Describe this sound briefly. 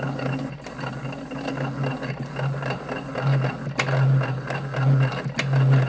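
Metal lathe running under cut, its tool turning a 1144 steel bar and shedding chips: a low hum that swells and fades.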